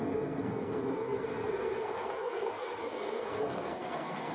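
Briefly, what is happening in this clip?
Loud, steady jet noise of a Eurofighter Typhoon's twin engines as it flies low past the crowd.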